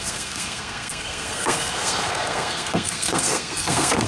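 Large moulded plastic playset roof panels being handled and set against each other, giving a few sharp hollow knocks and bumps, with a quicker cluster of knocks near the end.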